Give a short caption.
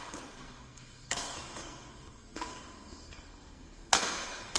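Badminton rackets striking a shuttlecock in a doubles rally.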